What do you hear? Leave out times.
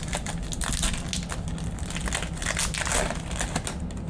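The plastic wrapper of a trading-card pack crinkling and crackling as it is handled and opened by hand.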